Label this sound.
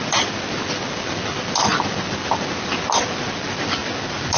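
computer clicks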